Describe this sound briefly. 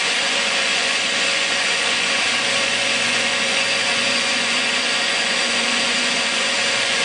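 Jet turbine running steadily: a high whine over a loud, even rush.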